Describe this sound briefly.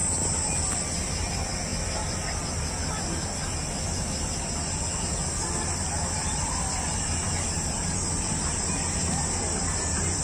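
A steady, high-pitched chorus of insects such as crickets chirring over a low steady rumble.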